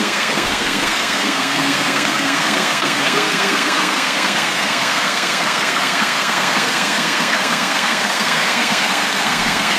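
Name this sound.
stream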